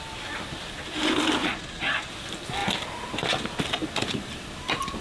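Split firewood in a wheelbarrow being handled, giving a few faint scattered clicks and light wooden knocks, most of them in the second half.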